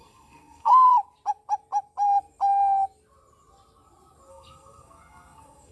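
Bangkok-type zebra dove (perkutut) singing one cooing phrase about a second in: a loud opening note, three quick short notes, then two longer held notes, all over within about two seconds.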